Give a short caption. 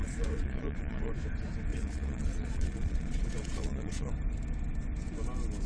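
Steady loud rumble and running noise of a high-speed train travelling at speed, heard from inside the carriage.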